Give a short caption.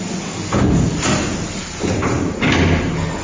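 A plywood sofa-cum-bed with an Ebco pull-out fitting is being folded by hand.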